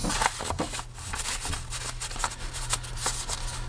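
Paper and cardstock being handled: a loose printed piece rustles and scrapes as it is slid into a paper pocket of a handmade junk journal, with a string of small irregular clicks and taps.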